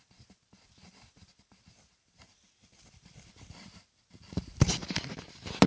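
Close rubbing and rustling against a phone's microphone, faint at first. About two-thirds of the way in it turns loud, with scrapes and clicks for roughly two seconds, then stops just before the end.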